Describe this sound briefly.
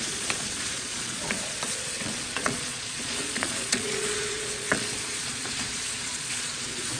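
Chicken pieces with onions and garlic sizzling as they fry in a pan, stirred with a wooden spatula that gives scattered light knocks and scrapes against the pan.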